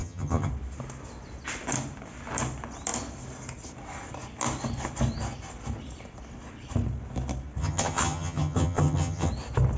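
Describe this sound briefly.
Irregular clicks and knocks, a dozen or so at uneven intervals, the sound of objects being handled, over a low hum, with faint bird chirps.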